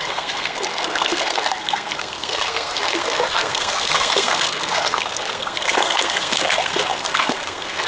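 Creek water running and rippling steadily, with a run of sharper splashes from about five and a half seconds in as a hooked brown trout is drawn in close.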